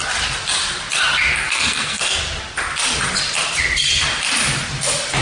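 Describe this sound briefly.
Table tennis rally: the ball clicks sharply off the players' bats and the table in quick back-and-forth strokes, with short shoe squeaks on the court floor.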